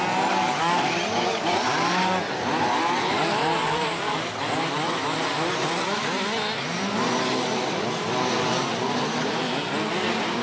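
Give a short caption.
Several large-scale RC off-road buggies racing, their small two-stroke petrol engines revving up and down over one another, with pitches that keep rising and falling.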